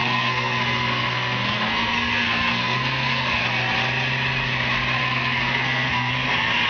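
Two diesel pickup trucks, a Dodge Ram with a Cummins inline-six turbo diesel and a Ford Powerstroke turbo diesel, running at high revs under full load as they pull against each other in a tug-of-war, with tires spinning on wet ground. The engine note holds steady, with small shifts in pitch.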